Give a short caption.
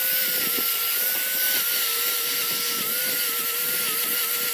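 Small angle grinder running continuously as it scours corroded cast metal housings clean, a scratchy hiss of the abrasive head on the metal over the motor's whine.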